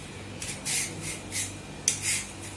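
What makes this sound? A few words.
vegetable peeling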